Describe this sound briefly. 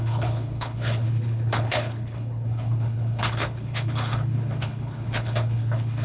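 LED backlight strips handled on a TV's sheet-metal back panel: scattered clicks, taps and light scraping as they are set down and pressed into place.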